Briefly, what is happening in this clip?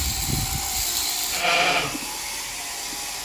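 Electric sheep shears buzzing steadily while a Valais Blacknose sheep is shorn.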